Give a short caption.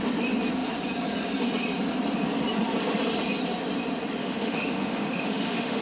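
Double-stack intermodal freight cars rolling past at speed: a steady rumble of steel wheels on rail with light regular clicking.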